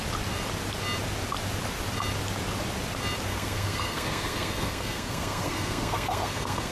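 Garrett AT-series metal detector giving a few faint short beeps as its coil is swept back over a dig hole under the water, over a low steady hum. The signal comes through erratic and jumpy rather than as one solid tone.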